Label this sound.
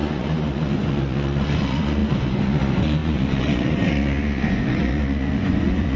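car engine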